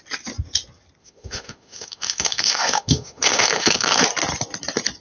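A foil trading-card pack wrapper being torn open and crinkled. A few light clicks come first; the crackling starts about two seconds in and is loudest near the middle.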